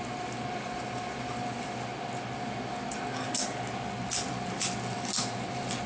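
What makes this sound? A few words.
wafer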